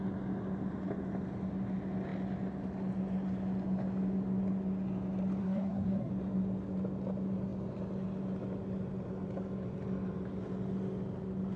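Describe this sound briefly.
Steady engine drone holding one low pitch without rising or falling, over a background hiss.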